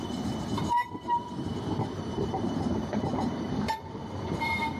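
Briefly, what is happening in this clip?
A nine-section CAF Urbos low-floor tram running past on street track: a dense rumble of wheels on rail with wavering high-pitched tones coming and going.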